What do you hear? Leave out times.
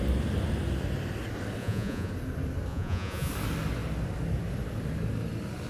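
Street traffic: a city bus and other vehicles running and passing close by, a steady low engine rumble.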